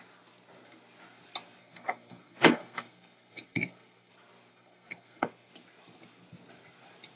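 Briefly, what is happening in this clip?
Small flathead screwdriver working a mounting screw out of an old thermostat's base plate: irregular clicks and ticks of the blade in the screw slot and against the metal and plastic.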